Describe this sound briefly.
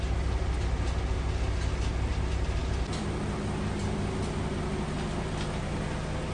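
A steady low mechanical hum with faint crackles from a pot of fish frying in oil.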